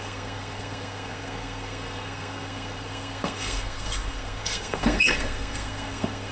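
A small cardboard box handled and set down on a tabletop: a sharp tap about three and a half seconds in, low bumps and rubbing with a short louder scrape around five seconds, and another click near the end, over a steady low hum.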